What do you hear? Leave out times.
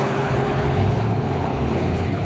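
A procession of Ford Mustangs pulling out one after another and accelerating away. Their engine notes overlap and climb in pitch again and again, dropping back between climbs as gears change.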